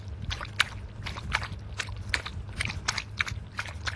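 Rhythmic lapping and slurping of water, like an animal drinking, about three or four laps a second, over a steady low hum.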